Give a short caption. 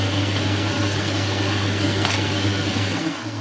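Boxford lathe running steadily with a strong low hum.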